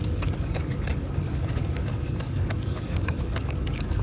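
Golden snub-nosed monkey eating crisp lettuce leaves close to the microphone: irregular crunching and crackling clicks of the leaves being bitten and torn, over a low steady rumble.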